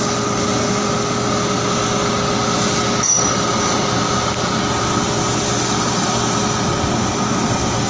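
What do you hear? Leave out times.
Ship's deck crane machinery running with a steady hum and a high, even whine.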